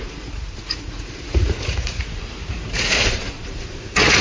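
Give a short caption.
Footsteps through a floor littered with paper and plastic bags: a few soft thuds.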